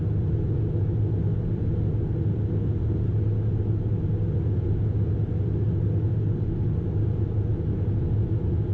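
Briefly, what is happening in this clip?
Steady cockpit noise of a Cessna Citation Mustang light jet in flight: the low drone of its twin Pratt & Whitney Canada PW615F turbofans mixed with airflow, unchanging throughout.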